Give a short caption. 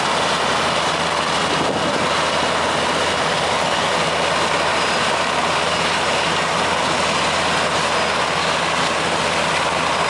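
Super Puma helicopter running on the ground with its main rotor turning: a steady, even turbine and rotor noise.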